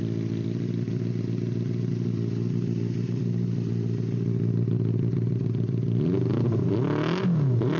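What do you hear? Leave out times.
Benelli 600's inline-four engine idling steadily.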